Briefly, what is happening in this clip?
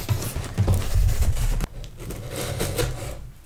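Unboxing a long cardboard speaker box: thumps and knocks as the box is shifted and handled on a table.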